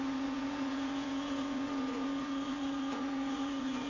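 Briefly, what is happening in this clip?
Steady drone of the vessel's deck machinery with one constant hum as a winch hauls the dredge up onto the deck.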